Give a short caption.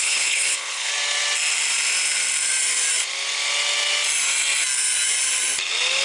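Angle grinder with a thin metal cutting disc grinding off a broken weld remnant on the steel jack, a steady harsh grinding with the motor's pitch dipping and recovering as the disc is pressed into the work.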